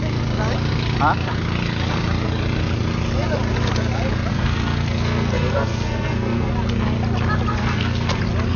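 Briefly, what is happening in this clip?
Steady, unbroken drone of a boat engine running close by, with background chatter of people's voices over it.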